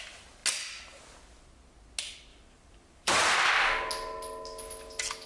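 A single unsuppressed shot from a 9 mm HK USP 9SD pistol, about halfway through, with a long ringing decay, preceded by a few light clicks. The one bang is two overlapping ones: the sudden release of chamber pressure at the muzzle and the crack of the supersonic bullet.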